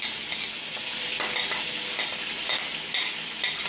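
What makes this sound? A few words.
frying pan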